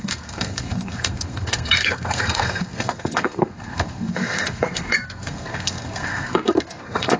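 Metal clinks and dish clatter with water splashing, as hands are washed under a hanging metal washstand spout. There are many small knocks, with two brief ringing clinks.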